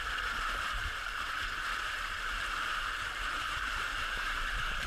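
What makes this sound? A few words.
flowing water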